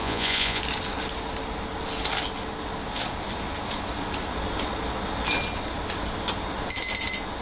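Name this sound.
kitchen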